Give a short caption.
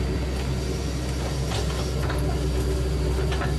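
Radio-controlled Cat tracked excavator model running.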